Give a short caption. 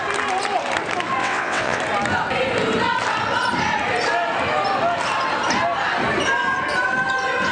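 Basketball game sounds in a gymnasium: a ball bouncing on the hardwood court, with shouting voices from the bench and crowd.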